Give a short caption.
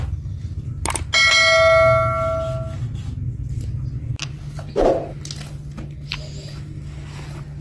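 Cooking clatter: a couple of sharp knocks.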